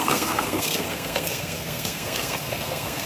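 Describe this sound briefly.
A small toy Rath Yatra chariot being dragged on a string along a paved street, its wheels rolling with a steady rough rumble.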